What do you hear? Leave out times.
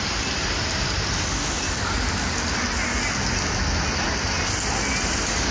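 Heavy rain pouring steadily onto wet paving, an even, unbroken hiss.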